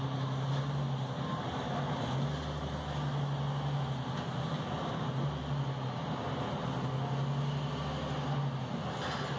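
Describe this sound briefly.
Articulated Neoplan AN460A diesel bus heard from inside the passenger cabin while riding.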